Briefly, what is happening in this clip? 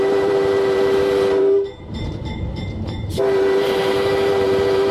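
Locomotive horn sounding the grade-crossing signal: two long blasts, a short one and a long one. After it the locomotive runs on with a steady rumble and some clickety-clack from the wheels on the rails, heard from the cab.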